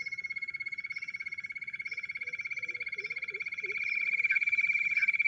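Jungle bush quail call: one continuous, very rapid pulsing trill held at a steady pitch, growing louder about three and a half seconds in.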